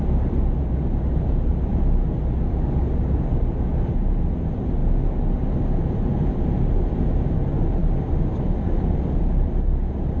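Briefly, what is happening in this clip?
Diesel engine of heavy earthmoving machinery running steadily: a continuous low rumble that holds level throughout.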